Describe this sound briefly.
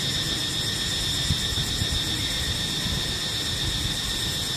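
Steady insect chorus, several shrill pitches held without a break.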